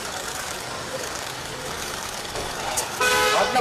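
Steady street background noise, then a vehicle horn honks once, loud and level in pitch, for under a second about three seconds in.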